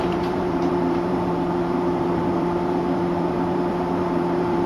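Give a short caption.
A Shinano Railway 115 series electric train stands at the platform with a steady hum from its onboard equipment.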